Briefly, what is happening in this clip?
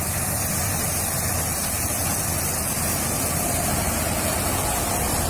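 KS 9300 combine harvester running steadily while cutting wheat: a continuous, even machine noise from its engine and threshing works.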